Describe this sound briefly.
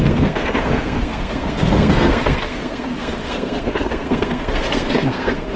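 Orbea Wild FS electric mountain bike riding fast over leaf-covered dirt singletrack. Wind rushes on the camera microphone, the tyres roll through dry leaves, and the bike rattles over the bumps.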